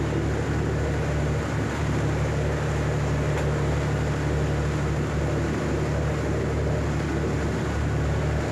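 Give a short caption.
A cruise boat's engine, heard from on board, running with a loud, steady low drone under a constant rushing noise as the boat moves along.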